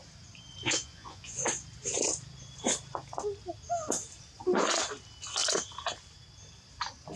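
Macaques giving a string of about ten short calls over several seconds, the loudest a little past the middle.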